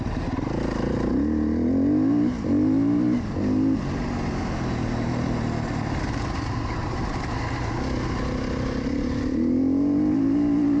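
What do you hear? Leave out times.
KTM 350 XC-F four-stroke single-cylinder dirt bike engine running under load on a forest trail. The throttle opens and closes again and again: the engine note climbs and drops through several surges.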